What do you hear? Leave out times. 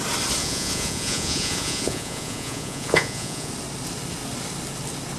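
Egg roll sizzling in a rectangular omelette pan as a wooden spatula rolls and presses it into shape.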